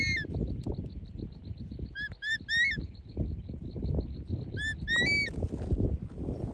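Hawk-eagle calling: three bursts of two or three short, high whistled notes, each note rising at the end, spaced a couple of seconds apart. A steady fast high pulsing and a low rumbling noise run underneath.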